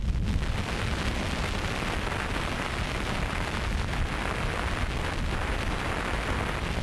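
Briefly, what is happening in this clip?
Wind rushing over the camera microphone during a tandem parachute descent, a loud steady rush that drops away briefly a few times as the airflow over the microphone shifts.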